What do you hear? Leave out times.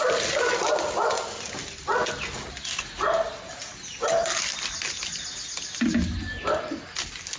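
Domestic animals calling: short pitched cries coming in several separate groups, over a light steady hiss.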